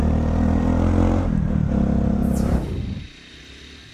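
Motorcycle engine running steadily, heard from the rider's onboard camera. About three seconds in it cuts off abruptly, and only a much fainter engine hum remains.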